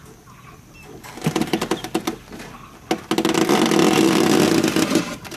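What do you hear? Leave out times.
A newly hatched Pharaoh (Japanese) quail chick peeping.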